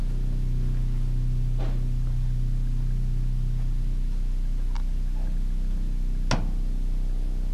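A low, steady hum with a few faint clicks, the clearest about six seconds in.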